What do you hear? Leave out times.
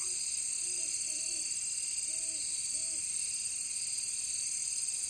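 A steady, high-pitched chorus of crickets and other insects. A frog croaks in three short bouts of several calls each.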